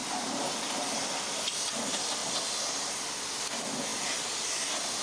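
Compressed air hissing steadily from a blow gun, blowing brake dust out of a truck's disc brake caliper.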